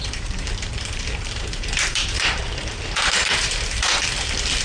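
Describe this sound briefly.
Bicycle's SRAM S7 seven-speed internal gear hub being shifted through its gears while the rear wheel spins: a string of sharp, irregular clicks and clunks from the shifter and hub. This is a shift test of the freshly refitted shift box, which works.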